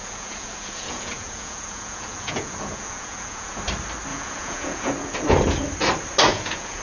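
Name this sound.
car hood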